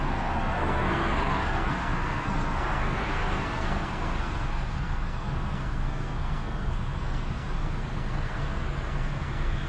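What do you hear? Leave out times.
An emergency-vehicle siren wailing.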